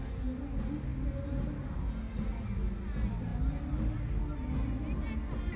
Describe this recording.
First Full Moon Festival, Aircraft flying through, A lot of tourists, Please turn up the volume, Binaural recordings, Zoom H4n+ Soundman OKM II